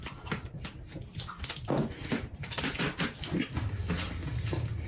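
Eating sounds of men eating chicken curry and rice by hand: chewing and small wet mouth clicks, with one sharper short sound about two seconds in.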